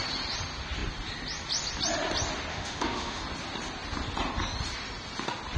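Outdoor ambience with a bird chirping: a quick run of short rising-and-falling chirps about one and a half seconds in. A few faint knocks sound now and then.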